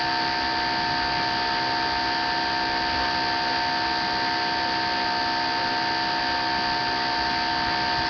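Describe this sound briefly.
Steady electrical hum made of several fixed pitches over a hiss, with no other sound rising above it.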